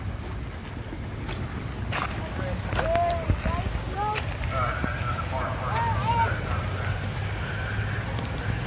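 Shallow stream rushing over rocks, a steady rush of water with a low rumble underneath. Faint voices come and go in the middle.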